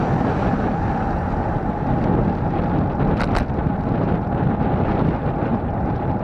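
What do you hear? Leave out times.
Wind buffeting the microphone and road noise from a bicycle rolling along a paved road.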